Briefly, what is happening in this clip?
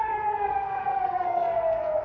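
Civil-defence air-raid siren wailing.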